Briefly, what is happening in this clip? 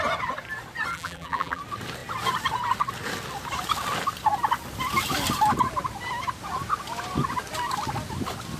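Turkeys calling.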